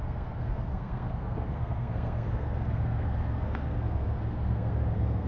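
Steady rumble of distant road traffic, a low hum with a wash of tyre noise over it, with one short click about three and a half seconds in.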